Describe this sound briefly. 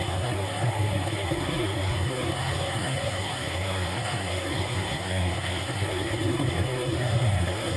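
Škoda 130 LR rally car's rear-mounted four-cylinder engine driven hard, its note rising and falling as the driver accelerates, lifts and changes gear.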